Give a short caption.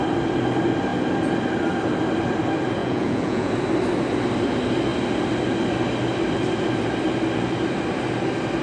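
Metro train running through the station.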